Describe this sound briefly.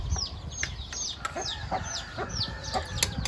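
A bird's high peeping call.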